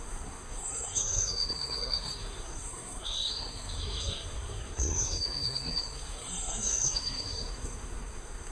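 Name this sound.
bird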